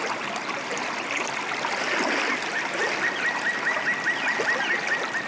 Vyžuonos, Lithuania, river, birds
River flow, black woodoeckers, sunny winter day
Utenos apskritis, Lietuva, 13 February 2022, 15:50